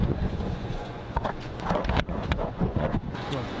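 Wind and handling noise rumbling on a handheld camera's microphone, with indistinct voices in the background and a voice starting at the very end.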